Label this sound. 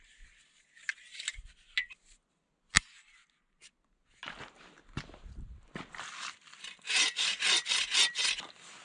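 bow saw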